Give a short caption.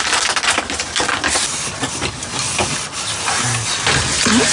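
Irregular light clicks, knocks and rustling of household items being handled.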